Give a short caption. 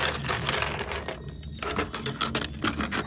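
Shards of a broken mirror clinking, scraping and rattling against each other and the wooden frame as they are knocked about.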